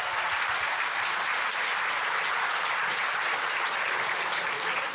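Banquet audience applauding, a dense patter of many hands clapping that thins out near the end.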